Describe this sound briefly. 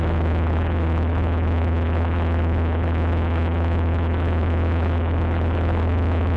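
Single-engine light aircraft's piston engine and propeller running steadily, heard loud from inside the cockpit as a constant deep drone with no change in pitch.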